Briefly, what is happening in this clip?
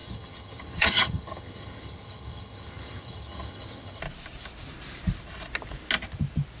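Ink blending tool swirled and dabbed over cardstock, a faint soft rubbing on the paper, with a few sharp taps.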